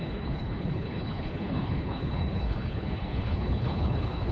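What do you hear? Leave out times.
Airbus A320 jet airliner at takeoff power: a steady, loud jet engine noise with a thin high whine running through it as it rolls and climbs out.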